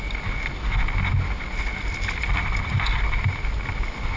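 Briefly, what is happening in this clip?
Mountain bike riding down a rocky singletrack: tyres rolling over loose stones and the bike rattling, with irregular knocks and clicks as it hits rocks, over a low rumble of wind on the camera microphone.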